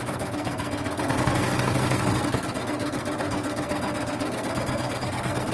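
Baby Lock Triumph serger/coverstitch combo machine running steadily in coverstitch mode, stitching a strip of bias binding through a double-fold binder attachment, not very fast: a rapid, even needle rhythm over a motor hum.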